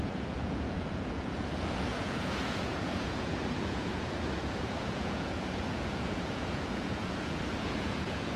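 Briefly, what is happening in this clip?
Ocean surf in glassy conditions: a steady wash of waves.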